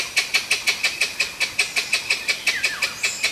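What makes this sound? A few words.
insect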